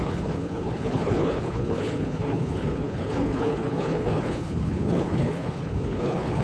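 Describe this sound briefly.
A field of dirt late model race cars racing through a turn, their V8 engines running hard and overlapping, swelling a little as the nearest cars pass close by one after another.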